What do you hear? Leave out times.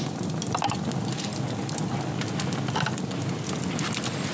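Campfire crackling, with scattered pops over a steady low rumble.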